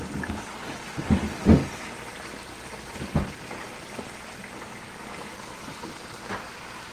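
Battered chicken wings deep-frying in a pot of hot oil: a steady bubbling sizzle. A few short louder sounds stand out about one and a half and three and a half seconds in.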